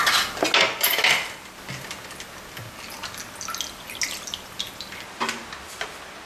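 A glass bowl knocks and clinks several times in the first second and a half, as it is set down and gelatin sheets go into it. Then cold water pours from a plastic bottle into the bowl with faint splashing and drips.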